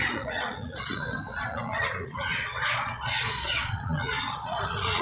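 Live chickens clucking and squawking in short, irregular calls.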